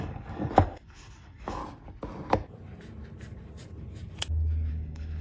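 Kitchen scissors cutting through a stack of flour tortillas: a run of short rasping snips, several ending in a sharp click of the blades closing, then a quicker string of small clicks. A low steady hum comes in about four and a half seconds in.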